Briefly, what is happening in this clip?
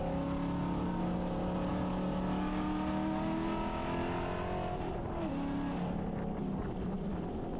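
2013 Ford Mustang GT's 5.0-litre V8 heard from inside the cabin under hard acceleration.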